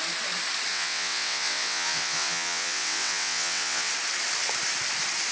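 Steady hiss of water from a small waterfall spilling down a rock cliff.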